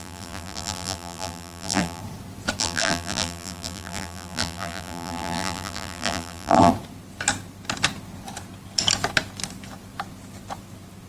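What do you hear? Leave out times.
Plastic Lego and Mega Bloks bricks clicking and rattling as the toy truck model is handled and its parts fitted together: scattered sharp clicks.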